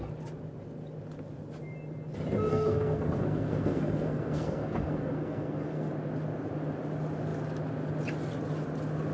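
Cabin sound inside a JR Kyushu 303 series electric multiple unit's motor car: a steady hum, with the running noise jumping up suddenly about two seconds in and staying louder.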